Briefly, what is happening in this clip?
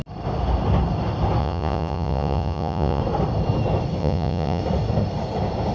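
Steady running rumble of a 651 series limited-express electric train, heard from inside the passenger cabin while it travels.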